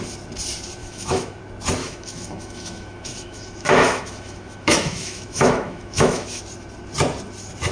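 Chef's knife chopping tomatoes on a cutting board: about ten sharp strikes at an uneven pace, with a pause in the middle and the loudest strike about four seconds in.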